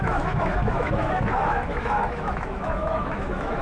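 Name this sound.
crowd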